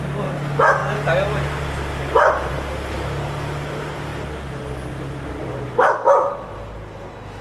Ln., Zhulin Rd., Yonghe Dist., New Taipei City - a small alley
a small alley, Dogs barking, Carpentry Workers, Construction Sound, Sony ECM-MS907, Sony Hi-MD MZ-RH1